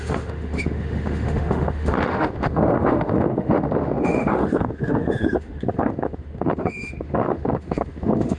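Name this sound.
engine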